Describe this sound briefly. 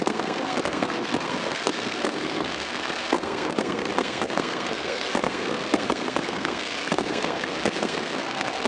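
A fireworks display crackling and popping without a break: dense, rapid small bursts from clusters of crackling stars.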